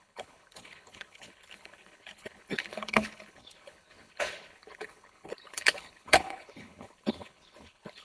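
Plastic bag crinkling and rustling in irregular bursts, with a few sharp crackles, while puppies eat.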